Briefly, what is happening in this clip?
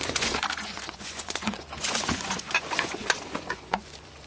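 Footsteps crunching through dry brush and dead grass, with twigs and branches rustling against clothing: an irregular run of crackles and snaps.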